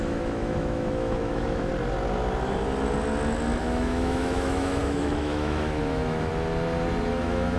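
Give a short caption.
Motorcycle engine running at road speed, with wind rushing over the microphone.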